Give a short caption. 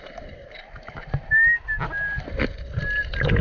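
Water sloshing and splashing around a waterproof camera as it is handled underwater and brought up through a river's surface.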